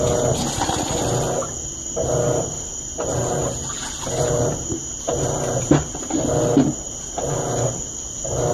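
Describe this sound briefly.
Electrolux LT12F top-load washer agitating a full load during the wash stage of its Normal cycle.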